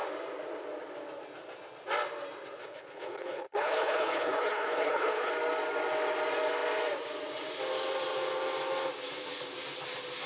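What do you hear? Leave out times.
Nickel Plate Road 765, a 2-8-4 Berkshire steam locomotive, sounding its steam whistle in a long, long, short, long pattern, the standard grade crossing signal, as it approaches.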